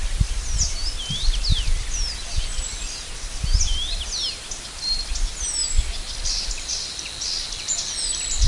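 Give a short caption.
Several songbirds singing and chirping in a spring meadow, over low gusting rumbles of wind on the microphone.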